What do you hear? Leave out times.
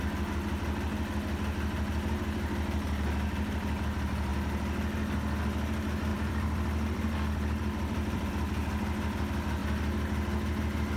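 Store 404 tractor's diesel engine running steadily while the tractor drives.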